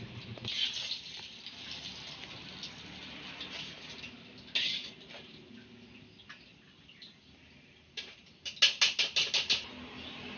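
Hot oil sizzling in a wok as stuffed tofu fries and is lifted out with a ladle. There is a single sharp knock about halfway through, and near the end a quick run of about eight sharp clicks, the loudest sound.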